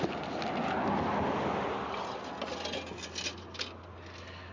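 A vehicle passing by on the road, its tyre and engine noise swelling and fading over about two seconds. It is followed by a few light clicks and rattles as the metal plate and its pole are handled.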